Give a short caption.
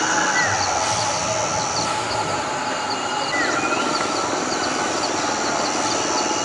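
Rural outdoor ambience.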